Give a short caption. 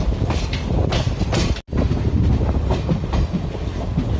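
A passenger train's coach wheels clattering over rail joints and points as it runs into a station, over a steady low rumble, heard from the side of a moving coach.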